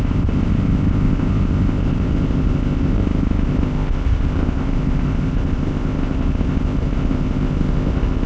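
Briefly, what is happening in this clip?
2014 Harley-Davidson Dyna Fat Bob's V-twin engine running at road speed under wind rush.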